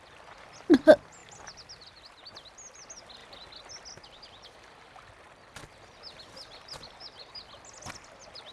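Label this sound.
waterfall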